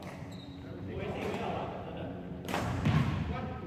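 A badminton racket hitting a shuttlecock with a sharp crack a little before the middle, followed by a heavy thud, with players' voices echoing around a large sports hall.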